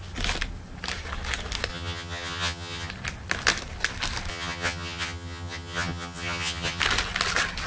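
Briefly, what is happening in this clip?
Paper crinkling and rustling in several irregular bursts, with quieter stretches between.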